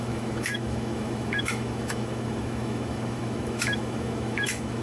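Electromechanical relays on a Wi-Fi relay controller board clicking as they switch on one after another from a phone app: about six sharp, uneven clicks over a faint steady hum.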